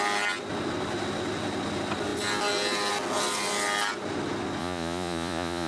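Spindle moulder (wood shaper) running steadily, its cutter biting into a hardwood board fed by hand along the fence: one cutting pass ends under half a second in, and a second pass runs from about two to three and a half seconds in.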